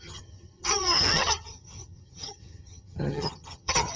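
A baby laughing and squealing in a short burst about a second in, with another shorter laugh a little after three seconds.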